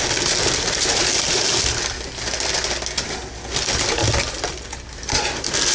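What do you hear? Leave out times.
Tissue paper crinkling and rustling in several bursts as a stuffed plush is unwrapped and lifted out of a cardboard box.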